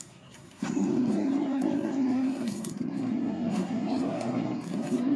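A motor starts up abruptly about half a second in and runs with a steady pitched drone, dipping briefly twice.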